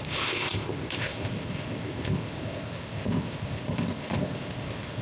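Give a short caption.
Water from a small tabletop fountain trickling and splashing down a stack of scallop shells into a foam basin: a steady patter with many small, irregular drips and splashes.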